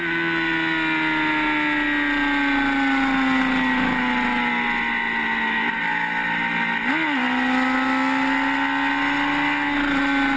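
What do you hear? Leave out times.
Sport motorcycle engine running hard at highway speed under wind noise.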